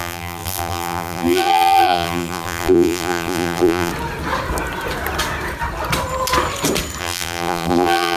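Goat kid bleating: two short bleats, each rising then falling in pitch, about one and a half seconds in and again near the end. A sharp knock about two and a half seconds in.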